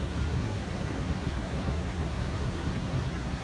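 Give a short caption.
Athirappilly Falls in full, heavy flow: a steady, even rush of falling and churning water with no breaks.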